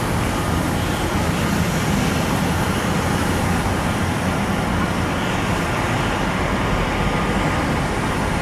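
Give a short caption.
Steady low drone of a river tour boat's engine under way.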